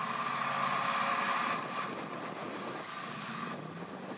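GAZ-66 army truck's V8 engine running under load as the truck pushes through swamp, with a steady whine that eases and drops in level about two seconds in.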